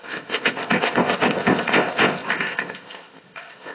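Rapid clicking and rattling of metal and plastic as a rusted-in wiring plug is worked back and forth on a Gravely 430's key switch, dying down about three seconds in.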